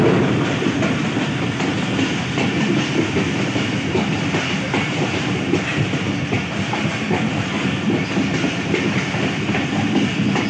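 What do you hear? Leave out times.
A passenger train running along the track, heard from inside a coach: a steady, loud rumble and clatter of wheels on the rails.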